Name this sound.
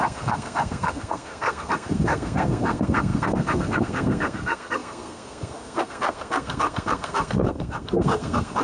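bee smoker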